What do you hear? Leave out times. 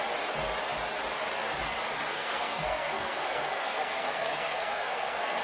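Hand-held hair dryer running steadily: a continuous rushing blow of air with a faint hum under it, and a few soft low thumps.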